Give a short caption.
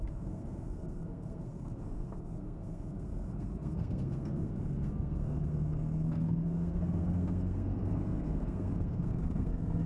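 Road and engine noise inside a moving vehicle: a steady low rumble with a few faint clicks.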